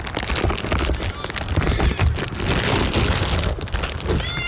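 Outdoor soccer-field ambience: a constant low rumble and hiss with scattered knocks, and a few brief, faint distant shouts near the end.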